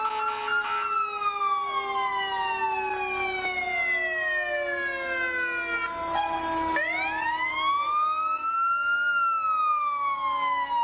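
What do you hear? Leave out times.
Several emergency-vehicle sirens sounding together.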